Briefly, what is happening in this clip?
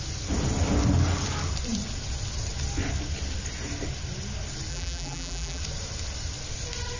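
Diced potatoes and green chillies sizzling steadily in oil in a nonstick frying pan.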